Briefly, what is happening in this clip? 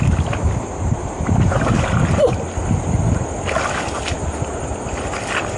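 Shallow river water sloshing and splashing around a person's legs as she wades along the bank, in uneven surges.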